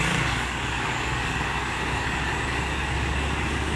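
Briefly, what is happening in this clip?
Roadside traffic with a heavy truck's diesel engine running as it moves slowly past.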